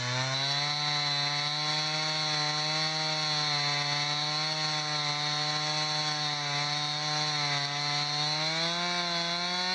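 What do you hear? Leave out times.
Two-stroke chainsaw running under load as it rips lengthwise through a spruce log in a homemade Alaskan-style chainsaw mill, the engine note wavering as the cut goes.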